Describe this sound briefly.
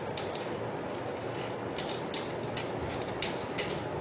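Plastic parts and joints of a 1/60 Perfect Grade Gundam Mk-II model kit clicking as its leg is bent and posed by hand.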